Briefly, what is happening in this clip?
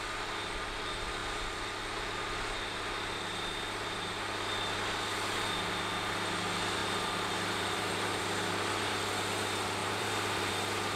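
Steiger SM-325 Panther IV articulated four-wheel-drive tractor's Komatsu diesel engine running steadily under load while pulling a chisel plow.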